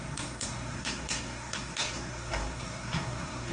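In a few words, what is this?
potter's wheel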